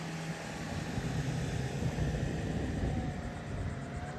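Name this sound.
engine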